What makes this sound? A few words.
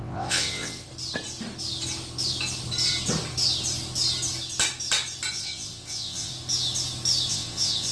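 birds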